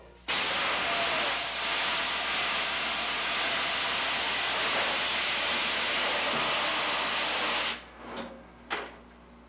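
A loud, steady hiss of rushing air or gas inside an 8-inch gun turret. It starts abruptly and cuts off about eight seconds in, followed by two short metallic clanks from the gun's breech and loading gear.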